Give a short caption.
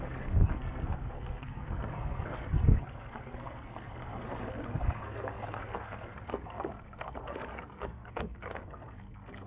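Kayak paddle strokes: the blades splashing in and dripping water, under wind buffeting the camera's microphone.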